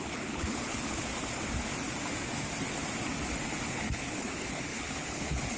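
Swollen, muddy creek rushing steadily. Three short, dull thumps come through, the loudest about two-thirds of the way in.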